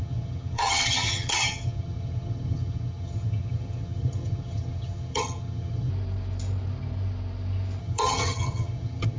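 Metal spoon clinking against a ceramic plate and bowl while ingredients are spooned out: two sharp clinks about half a second in, then single clinks later, over a steady low hum.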